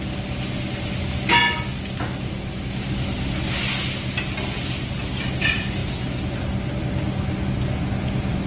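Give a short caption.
Steak sizzling on a commercial flat-top griddle, an even hiss over the steady hum of the kitchen's exhaust hood fan.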